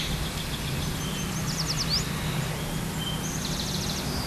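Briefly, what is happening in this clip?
Small birds chirping.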